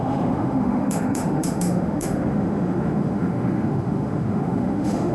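A concealer tube being handled: a quick run of about five short, crisp clicks about a second in, over steady room hum.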